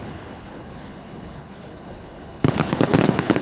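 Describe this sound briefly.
Aerial fireworks.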